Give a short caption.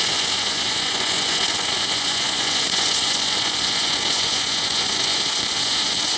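Semi-automatic MIG/MAG welding arc burning steadily while a wide 10 mm fillet bead is laid: a continuous, even crackling hiss with no breaks in the arc.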